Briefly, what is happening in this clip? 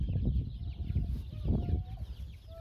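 A flock of chicks peeping continuously while they feed.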